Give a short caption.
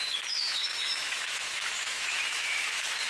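Rain dripping and pattering through a wet forest canopy, heard as many small drop ticks, with a few short high bird chirps over it.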